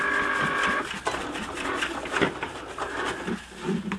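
Cricut cutting machine working through a vinyl cut: a steady whine of several tones from its motors that stops about a second in, followed by shorter, irregular movements. Paper towel rubs on the plastic bucket throughout.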